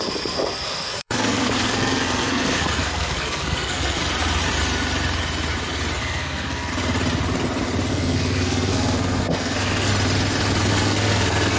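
Vehicle engine running steadily while on the move, a low hum heard onboard. The sound drops out briefly about a second in, then the hum gets a little louder near the end.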